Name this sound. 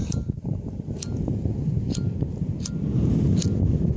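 lighter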